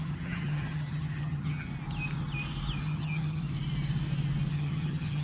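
A bird gives a quick run of four short, falling chirps about one and a half seconds in, and a couple of fainter chirps later, over a steady low hum.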